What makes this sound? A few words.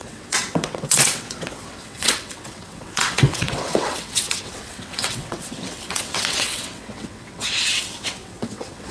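plastic wrap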